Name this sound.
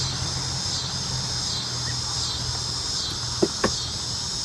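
insects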